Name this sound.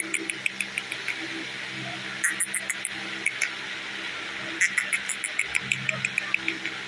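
parrot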